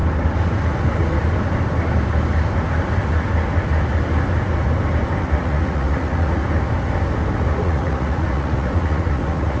equipment used: Sony Minidisc, Sony stereo mic
Apologies for the wind noise... Still it is an insteresting soundmark.